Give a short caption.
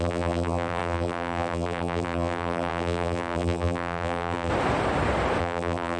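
Shallow mountain stream running over rocks: a steady, even rush of water that does not change.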